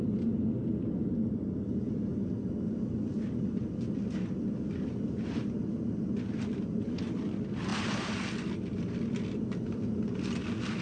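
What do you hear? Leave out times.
Plastic bags of aluminium cans rustling and crackling in irregular bursts.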